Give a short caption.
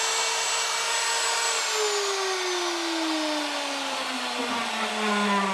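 Wood router motor running at full speed with a steady high whine.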